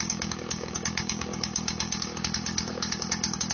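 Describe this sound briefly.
Suzuki Max R 100 single-cylinder two-stroke motorcycle engine running steadily on a homemade mini tiller that drives its rotor tines by roller chain.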